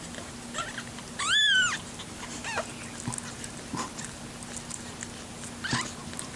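Very young bottle-fed kitten giving one loud, high mew that rises and falls, about one and a half seconds in, followed about a second later by a fainter, shorter mew.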